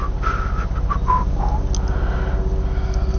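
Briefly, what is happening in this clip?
Steady low hum throughout.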